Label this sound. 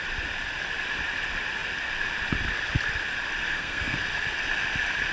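river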